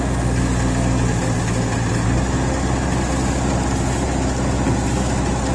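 Small engine of a mini loader running steadily, driving a mini concrete mixer bucket attachment while concrete is emptied from it.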